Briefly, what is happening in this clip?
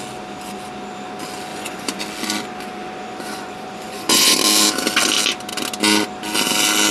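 Microwave oven running with a steady hum while the microwaved light bulb's remains spark and burn inside, crackling and popping irregularly.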